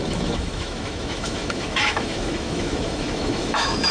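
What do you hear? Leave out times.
Coal-fired steam boiler at work.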